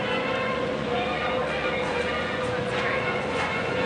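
Busy street sound with people's voices, over a steady hum that holds one pitch throughout.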